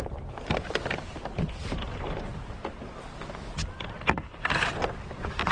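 Scattered knocks and clatter on a sit-on kayak as a Werner paddle is stowed along its side and the angler shifts about in the seat, with a brief louder rustle about four and a half seconds in. Under it runs a steady low rumble of wind on the microphone.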